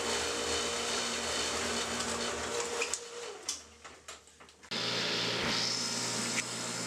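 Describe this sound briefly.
Geothermal flush cart pump running steadily, churning water and ethanol through its reservoir while it purges air from the ground loop.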